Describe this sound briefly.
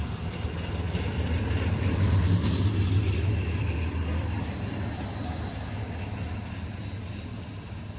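Seattle streetcar (Inekon Trio car) passing close on a wet street.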